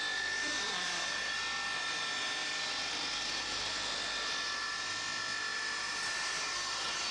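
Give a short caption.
Table saw ripping a thin strip of ash, the blade running steadily with a high whine as the wood is fed through.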